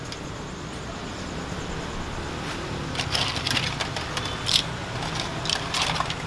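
Clam shells clicking and clattering against stainless steel trays and a wire-mesh strainer as they are handled, several sharp clicks in the middle, over a steady low rumble.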